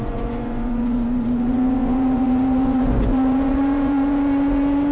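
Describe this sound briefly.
Honda Civic Type R EP3's four-cylinder engine heard from inside the cabin at high revs on track. Its pitch climbs slowly under full throttle.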